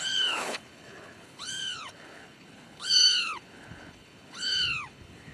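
Three-week-old kitten meowing repeatedly, a high-pitched call about every second and a half, each one rising and then falling in pitch.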